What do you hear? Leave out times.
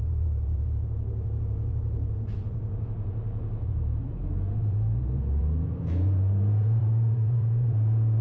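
New Flyer D40LFR diesel city bus heard on board while under way.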